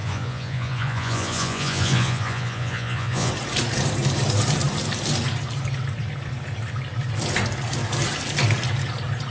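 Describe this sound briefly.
Water from a faucet running into a stainless steel sink, splashing irregularly as a young chimpanzee rubs its hands under the stream, over a steady low hum.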